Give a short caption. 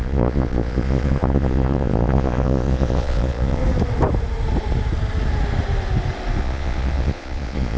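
Wind buffeting the microphone while riding, a rough, gusty rumble.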